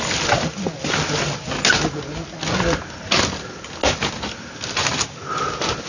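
Footsteps crunching and scuffing on a leaf-strewn dirt trail, with a few sharp clicks at irregular intervals.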